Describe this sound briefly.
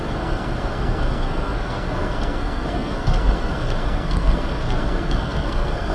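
Steady road and engine noise heard inside a car's cabin while driving at about 30 to 37 mph, a low rumble with no sharp events.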